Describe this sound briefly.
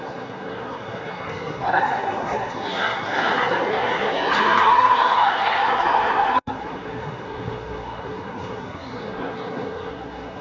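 Players and sideline spectators calling out and yelling during a flag football play in a large, echoing indoor turf hall.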